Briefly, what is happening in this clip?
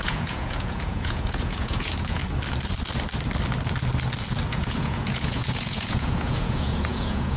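Hobby knife blade scraping under dried Woodland Scenics Water Effects icicles and peeling them off a sheet.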